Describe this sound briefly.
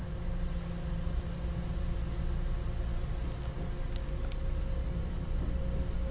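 Inside the carriage of a CAF Class 4000 diesel multiple unit under way: the underfloor diesel engine drones under power.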